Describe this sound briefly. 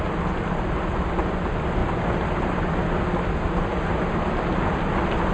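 Steady rain falling, heard from under a covered porch.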